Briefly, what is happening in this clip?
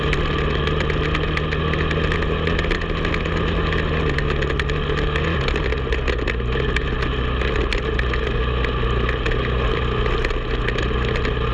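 Honda TRX450 sport quad's single-cylinder four-stroke engine running hard while riding a dirt trail.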